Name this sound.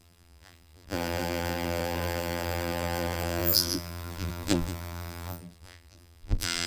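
power drill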